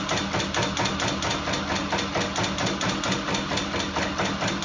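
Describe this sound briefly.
A homemade aluminium flywheel-and-crank machine driven by an electric motor, running fast. Its linkages make a rapid, even clatter over a steady hum.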